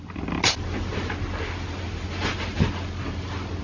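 A single sharp knock about half a second in, then soft handling noise over a low steady hum as a cot bed's spring mattress is lifted and lowered into the cot frame.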